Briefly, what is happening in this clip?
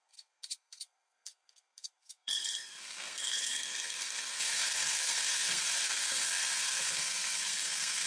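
A knife cuts tempeh on a cutting board with a string of sharp taps.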